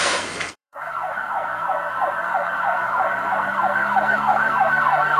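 Emergency vehicle siren in a fast yelp, its pitch swinging down and up about three to four times a second. It starts about half a second in and grows steadily louder, as if approaching.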